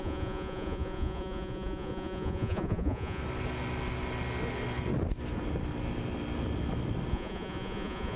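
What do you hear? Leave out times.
1974 Johnson 6 HP two-stroke outboard motor running steadily at cruising speed, pushing the boat along, with wind on the microphone.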